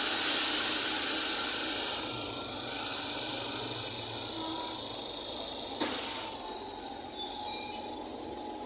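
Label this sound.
train air brakes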